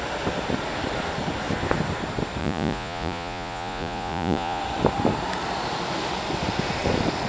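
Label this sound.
road traffic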